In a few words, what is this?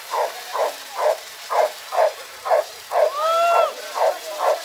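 dog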